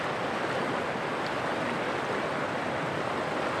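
Shallow creek flowing over rocks, a steady rushing of water.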